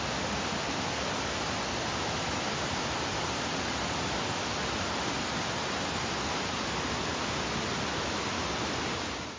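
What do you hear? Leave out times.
Steady rushing of whitewater as the Presque Isle River pours over rock ledges and falls.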